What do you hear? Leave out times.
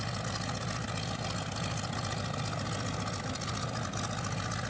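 Propeller aircraft's piston engine running steadily at close range, a loud, even drone with no change in pitch.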